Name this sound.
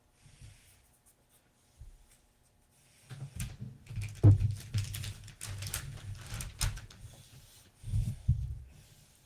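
handling noise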